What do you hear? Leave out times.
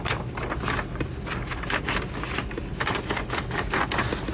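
Ink pad dabbed and rubbed along the edges of a paper page: a long run of quick, soft taps and scuffs.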